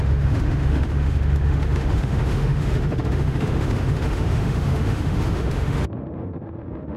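Loud cabin rumble of a Land Rover Defender driving on a dirt track: engine and road noise. It cuts off suddenly near the end, leaving a much quieter hiss.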